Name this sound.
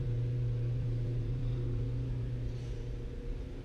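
hum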